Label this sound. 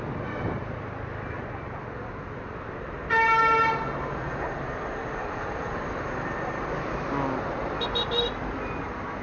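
traffic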